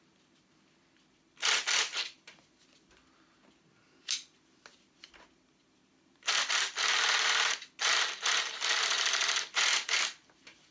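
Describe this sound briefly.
Sharp plastic and metal clicks and clacks from handling a Parkside cordless reciprocating saw and locking a blade into its clamp.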